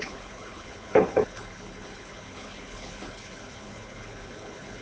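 Two quick knocks about a second in, with a faint click just before: a wooden spoon and pestle knocking against a small mortar as pounded crayfish and pepper are scraped out of it.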